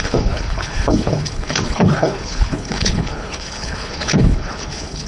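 Paddles of an OC6 outrigger canoe crew stroking through the water in rhythm, a splash of the blades roughly once a second over a steady rush of water.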